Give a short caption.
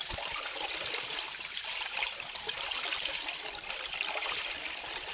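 Underwater audio: a steady hiss of moving water with many faint clicks and crackles scattered through it.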